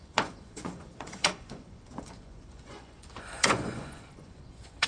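A door handled and shut: a handful of short, sharp knocks and clatters, the loudest a little past halfway.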